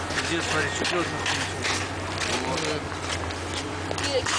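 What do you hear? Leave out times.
Indistinct voices of several young men calling out, with scattered sharp clicks and knocks over a steady low hum.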